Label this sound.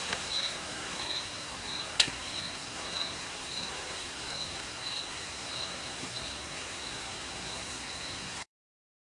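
insect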